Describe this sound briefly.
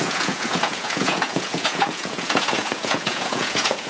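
Hailstones pelting a stone-paved terrace and a swimming pool in a heavy hailstorm: a loud, dense, continuous rattle of countless tiny impacts that does not let up.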